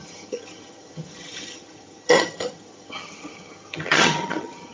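Metal tools being handled on a milling machine's steel table: two sharp metallic clunks with a short ring, a little under two seconds apart, and a few light knocks, over a faint steady hum.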